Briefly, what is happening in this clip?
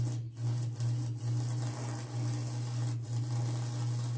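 Electric arc welding.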